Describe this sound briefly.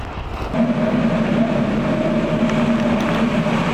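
Hurricane wind and rain noise, gusting on the microphone.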